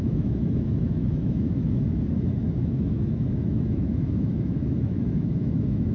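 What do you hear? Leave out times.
Boeing 737-700 jet heard from inside the cabin during takeoff and initial climb: its CFM56-7B engines at takeoff thrust make a loud, steady, deep rumble.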